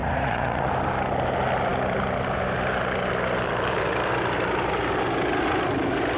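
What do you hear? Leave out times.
CH-53E Super Stallion heavy helicopter's three turboshaft engines and rotors running loud and steady.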